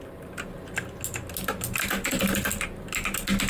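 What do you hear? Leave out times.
Computer keyboard typing in quick runs of keystrokes.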